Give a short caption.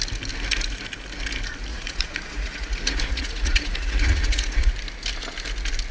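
Wind buffeting the microphone, a fluctuating low rumble.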